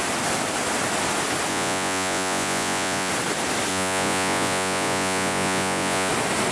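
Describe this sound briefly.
Floodwater pouring over a low-head dam and churning in the whitewater below it: a loud, steady rush of water.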